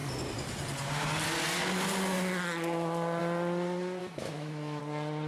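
Rally car on a gravel stage, its engine rising to high revs and held there. About four and a half seconds in it shifts gear quickly, then pulls again until the sound cuts off suddenly near the end.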